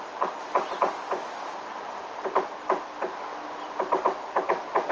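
Woodpecker pecking into the wooden eave of a shed: sharp single knocks in short irregular runs, a few a second, with pauses between.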